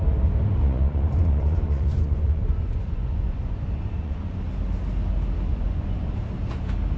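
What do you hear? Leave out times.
Steady low rumble of a double-decker regional train coach running on the rails, heard from inside the carriage.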